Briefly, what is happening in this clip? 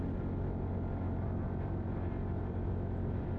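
Side-by-side UTV engine running steadily under way, heard from the driver's seat of the open cab.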